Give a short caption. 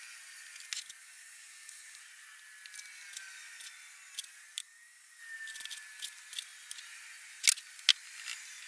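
Green molding sand being dropped by hand into a wooden casting flask around steel sprue pipes: scattered small ticks, knocks and patters of clumps and grains landing.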